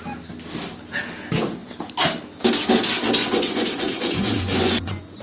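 Sanding by hand inside a freshly cut V-notch in a plywood boat hull: a few scattered scrapes, then about two seconds of fast, even back-and-forth strokes that stop shortly before the end.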